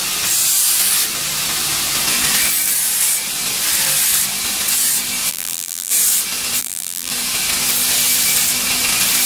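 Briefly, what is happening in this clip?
Electric bench grinder running while a sword's handle cover is pressed against its spinning abrasive wheel, a steady rubbing, sanding hiss over the motor's hum, grinding off sharp edges.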